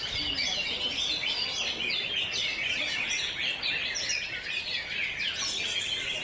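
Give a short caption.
Greater green leafbird (cucak hijau) singing a fast, continuous run of varied chirps and trills.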